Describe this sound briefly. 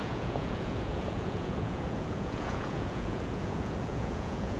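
Fast river rushing steadily over rocks, with occasional splashes as stones are lifted and set down in shallow water.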